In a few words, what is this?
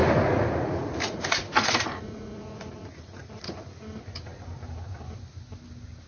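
rifle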